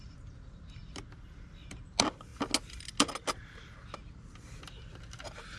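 Utility knife slitting the rubber insulation on a car battery cable: a few sharp clicks and scrapes about two to three and a half seconds in, over a steady low rumble.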